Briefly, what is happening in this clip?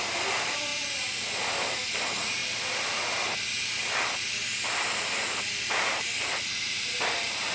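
Airbrush spraying paint in short on-and-off bursts of hiss, the hiss running steadily over the whole stretch.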